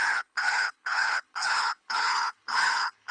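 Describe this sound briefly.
White-breasted waterhen calling.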